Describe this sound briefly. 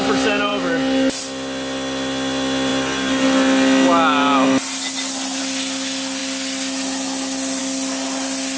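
Haas CNC mill running a carbide roughing end mill through 1018 steel: a steady machine whine made of several pitched tones.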